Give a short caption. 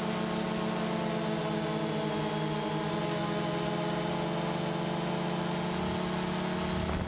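DJI Phantom 2 quadcopter's four motors and propellers humming steadily in flight, heard close up from the camera it carries.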